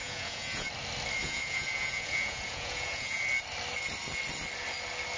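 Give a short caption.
Electric angle grinder with an abrasive cut-off disc cutting into a steel hoe blade: a steady motor whine over a harsh rasping hiss.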